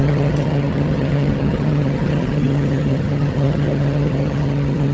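Steady low urban background rumble with a constant low hum running under it, and no distinct events.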